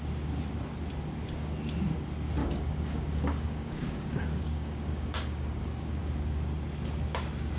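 Scattered light clicks and taps of small parts being handled while a piece is fitted into a groove inside a magnetic compass, the sharpest about five and a half and seven and a half seconds in. A steady low hum runs underneath.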